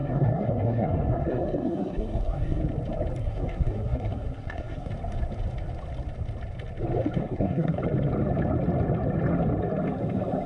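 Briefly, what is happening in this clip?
Underwater-style ambience: a loud, dense low rumbling wash of water noise, with a few slow sliding tones in it.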